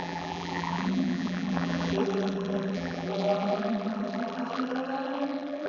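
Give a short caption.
Kawasaki ZXR inline-four sport-bike engine revving hard under race load, its pitch climbing and falling as the rider works the throttle and gears.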